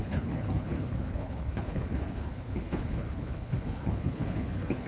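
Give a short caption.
Distant fireworks exploding: a continuous low rumble of overlapping booms with many sharp cracks scattered through it.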